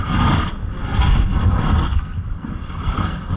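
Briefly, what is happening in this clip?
Canoe paddle strokes in lake water: splashing and dripping as the paddle dips and lifts, over a low wind rumble on the microphone.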